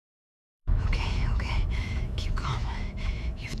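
Dead silence for nearly a second, then a hushed whispering voice starts abruptly over a steady low rumble.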